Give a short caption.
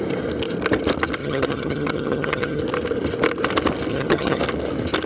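Mountain bike descending a dry dirt trail at speed: a steady rumble of tyres on hardpack and gravel, with frequent sharp clatters and knocks as the bike rattles over rocks and roots.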